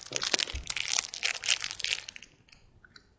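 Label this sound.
rustling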